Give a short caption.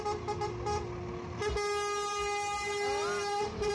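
Truck air horns blown in a series of long blasts as heavy trucks pass, each blast a chord of several tones, changing from one blast to the next.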